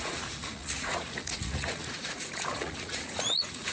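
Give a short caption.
A bird's short, rising whistled call, repeated.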